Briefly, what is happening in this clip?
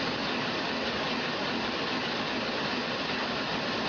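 Heidelberg SORMZ two-colour offset printing press running steadily as it prints, a continuous even mechanical noise with no pauses.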